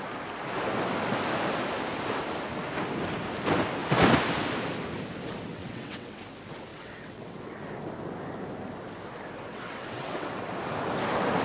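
Small surf waves breaking and washing up over wet sand, swelling and ebbing twice, with wind on the microphone. A brief loud gust of wind noise comes about three and a half seconds in.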